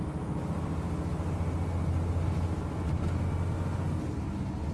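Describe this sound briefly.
Volvo B10B single-deck bus's diesel engine heard from inside the saloon as the bus drives along.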